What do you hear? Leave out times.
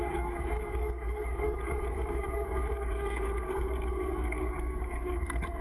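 Engine of a small trail vehicle running along pavement.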